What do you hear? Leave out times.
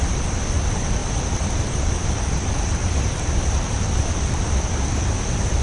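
Steady high-pitched drone of insects in summer vegetation, with a low rumble underneath and a few faint, brief chirps now and then.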